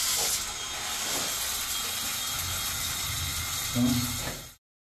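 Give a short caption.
Water spraying from a newly fitted shower, preceded by light clicks and knocks of the fittings.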